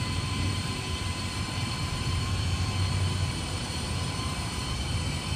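Compressed air from an 8-gallon Husky compressor's tank flowing through the regulator and hose into a light truck tire: a steady hiss with a faint high whistle, the tank draining as the tire inflates.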